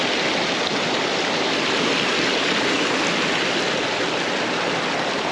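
Small stream running: a steady, unbroken rush of flowing water.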